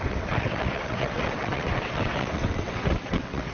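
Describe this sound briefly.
Qingqi motorcycle rickshaw's small single-cylinder engine running steadily, with heavy wind noise on the microphone.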